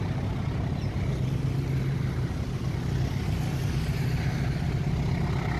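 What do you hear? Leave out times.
Diesel locomotive hauling a train.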